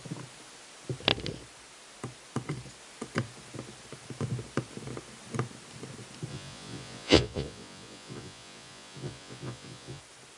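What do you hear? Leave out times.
Small screwdriver setting and turning the screws that close an airsoft gun's metal gearbox shell: light metal clicks and taps scattered irregularly, a few sharper knocks among them.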